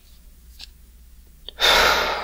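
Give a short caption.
A man breathing close to a binaural microphone.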